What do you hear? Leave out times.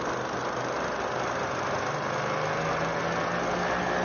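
Small hovercraft's engine and fans idling steadily.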